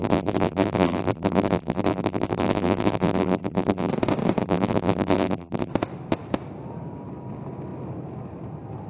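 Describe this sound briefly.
Fireworks finale.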